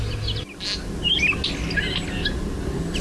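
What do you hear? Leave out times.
Several wild songbirds singing and chirping over one another in quick high notes.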